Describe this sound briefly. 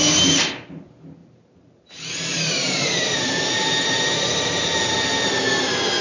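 Cordless drill boring pilot holes through wooden cabinet face frames.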